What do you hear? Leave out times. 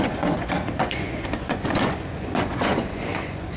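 A carrot being grated by hand on a grater.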